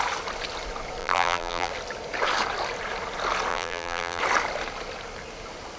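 Water sloshing and splashing in a shallow stream in irregular strokes about once a second, as an electric-fishing pole and scoop net are worked through it. Under it runs a steady noise with a faint constant hum.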